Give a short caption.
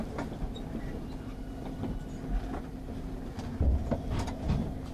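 A JR 211 series 5000 electric train standing still: a steady low electrical hum with scattered small clicks and knocks.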